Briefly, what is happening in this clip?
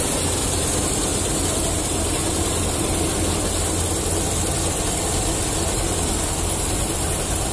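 K.Rama 1008 self-propelled combine harvester running while it cuts and threshes wheat: a loud, steady heavy diesel drone with a constant high hiss over it.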